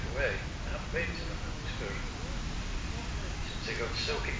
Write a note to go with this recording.
the steve henshaw gold cup 2022 ... lightweight and 650 twins qualifying ... dpa 4060s clipped to bag to zoom f6 ...